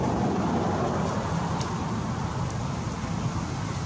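Steady outdoor background noise with a low rumble, slightly louder in the first second or so, with a few faint ticks.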